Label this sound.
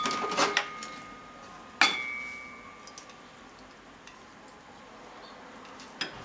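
dishes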